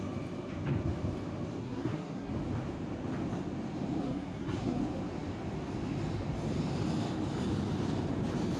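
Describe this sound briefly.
New York City subway train heard from inside the moving car.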